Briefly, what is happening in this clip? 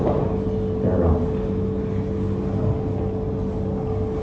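A steady hum with a few scattered knocks and faint murmurs over it.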